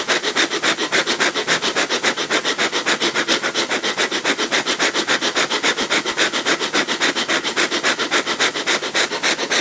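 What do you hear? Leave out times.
Breath of fire, the Kundalini yoga fire breathing.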